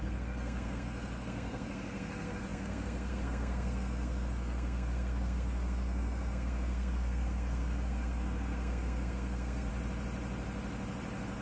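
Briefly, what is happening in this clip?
A tugboat's engine running steadily with a deep, even drone.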